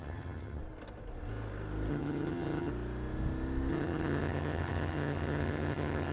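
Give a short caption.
A 2022 BMW R1250 RT's boxer-twin engine pulling under way, its note rising as the bike gathers speed.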